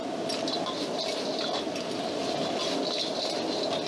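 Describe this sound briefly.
Steel ladle repeatedly scraping and clinking against a wok as clams and basil are stir-fried, over the steady roar of a high-powered gas wok burner.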